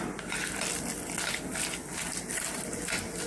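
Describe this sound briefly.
Silicone spatula stirring and scraping grated raw mango in a glass bowl: soft irregular scraping with light taps against the glass.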